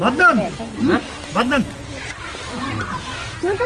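Men's voices in a few short, brief utterances during the first half, followed by a soft hiss.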